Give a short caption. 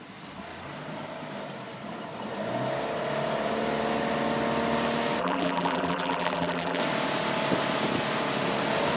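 Motorboat engine throttling up.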